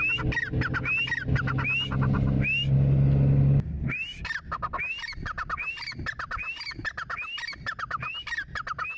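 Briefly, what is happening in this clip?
Grey francolin (teetar) calling.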